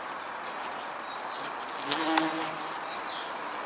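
Bees buzzing around a flowering bush, faint and steady. One bee passes close about two seconds in, its buzz briefly louder.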